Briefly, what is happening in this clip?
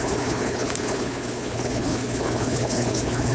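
Aquarium pump running: a steady hum over constant water churning and bubbling in the tank.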